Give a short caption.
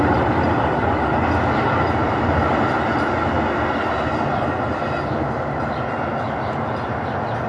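Metra commuter train passing.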